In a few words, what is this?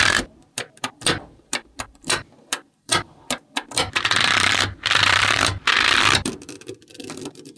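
magnetic balls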